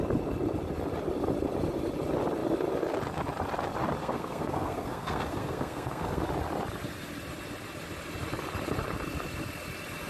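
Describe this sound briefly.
Four-wheeler (ATV) engine running while being ridden along a road. The loudness rises and falls throughout.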